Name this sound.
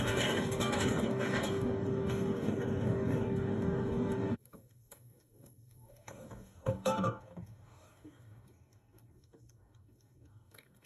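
air fryer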